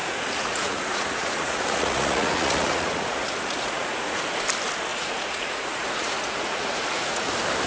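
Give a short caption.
Small surf waves breaking and washing up the shore.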